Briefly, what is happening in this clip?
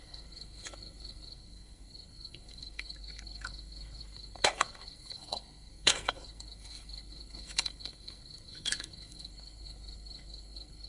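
Dishes and utensils clinking and knocking as a bowl of food is prepared: scattered sharp clicks.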